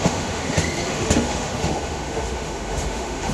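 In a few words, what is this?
passenger train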